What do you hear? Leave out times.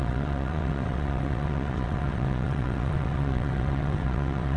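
Car cabin noise while cruising steadily on a highway: engine hum and tyre roar on the road surface, heard from inside the car. The sound is even and unchanging.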